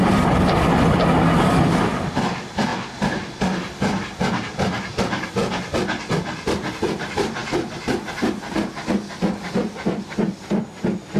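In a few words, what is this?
model train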